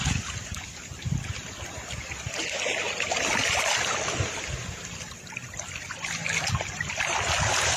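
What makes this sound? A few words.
background track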